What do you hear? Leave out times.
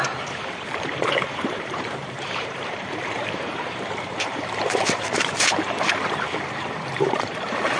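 Shallow seawater sloshing and lapping around rocks.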